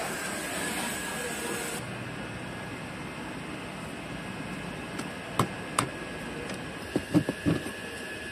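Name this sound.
hand tool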